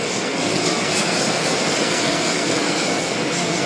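Automatic car wash heard from inside the car: spinning cloth brushes sweeping across the body and glass while water sprays, a steady rushing noise.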